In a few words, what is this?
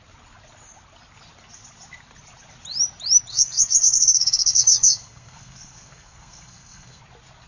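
sunbird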